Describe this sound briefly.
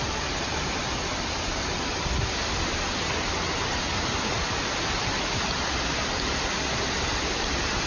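Steady rushing noise of a tall multi-stranded waterfall plunging into a pool, with a couple of brief soft low thumps.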